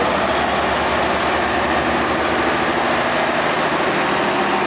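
Massey Ferguson pulling tractor's diesel engine running steadily, with no revving.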